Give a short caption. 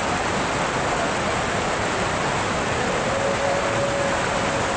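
Waterfall and cascading stream rushing over boulders, a steady loud wash of white water.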